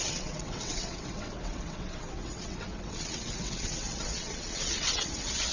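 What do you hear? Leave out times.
Onion being peeled by plastic-gloved hands, with soft rustling of skin and glove.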